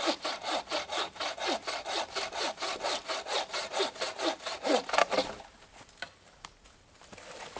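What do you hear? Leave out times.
Wooden-framed bucksaw cutting through a branch in steady back-and-forth strokes. There are three bouts.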